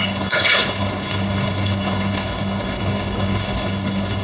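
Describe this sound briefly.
A pot of soup simmers with a steady bubbling hiss while a metal ladle stirs it, clinking and scraping against the granite-coated wok about a dozen times at irregular intervals. A faint steady low hum runs underneath.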